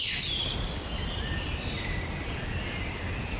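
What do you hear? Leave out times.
Wild birds singing.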